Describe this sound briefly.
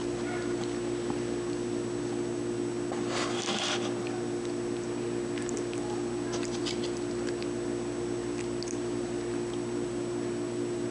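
A plastic soda bottle on a tile floor scraping and rustling a few times as a cat paws at it and tugs the toy mouse inside.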